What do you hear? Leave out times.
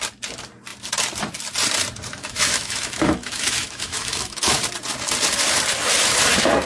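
Parchment paper crinkling and rustling as a sheet of baked cookies is slid off a metal baking sheet onto a wire cooling rack, with a few sharp knocks from the pan being handled.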